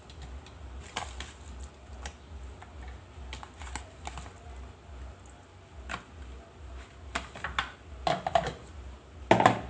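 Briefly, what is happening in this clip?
Clicks and light plastic knocks as the blade, bowl and motor lid of a small electric food chopper are fitted together.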